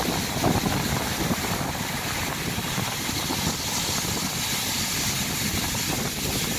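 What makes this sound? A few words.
ocean waves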